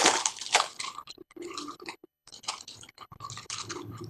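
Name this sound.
chewing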